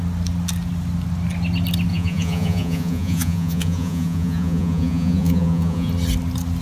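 A steady low hum with scattered faint clicks, and a bird trilling briefly about one and a half seconds in.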